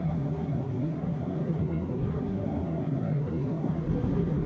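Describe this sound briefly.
Airbus A319 jet engines heard from inside the cabin, spooling up to takeoff power.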